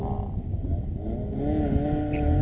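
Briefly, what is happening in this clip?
Car engine running at idle.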